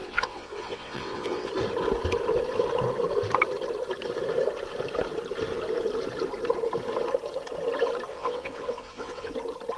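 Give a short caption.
Water heard by a submerged camera.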